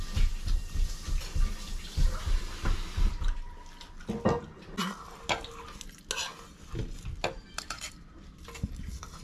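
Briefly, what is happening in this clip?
A metal spoon scraping and tapping against a non-stick pan, gathering leftover fried noodles: many short, irregular clicks and scrapes.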